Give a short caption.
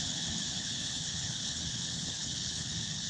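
Steady high-pitched insect drone, a cicada-like chorus that swells and eases slowly without a break, over a low rumble.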